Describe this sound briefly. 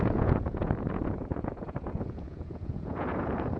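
Wind rushing over the camera microphone of a rider on a Honda NC700 motorcycle at road speed.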